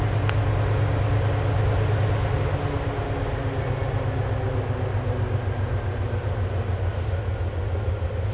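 Diesel-electric freight locomotives' engines running out of sight, a steady low drone with a deep hum.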